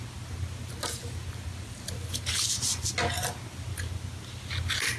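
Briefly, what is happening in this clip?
Double-sided tape being pulled off its roll and snipped with scissors over cardstock: faint, scattered snips and rustles.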